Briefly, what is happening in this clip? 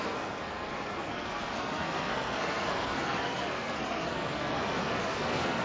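Ocean surf washing onto a sandy beach: a steady rushing hiss that swells now and then as waves break.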